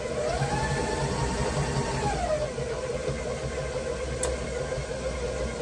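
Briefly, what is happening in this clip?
Electric stand mixer running steadily as it beats a stiff cookie dough of butter, brown sugar and flour.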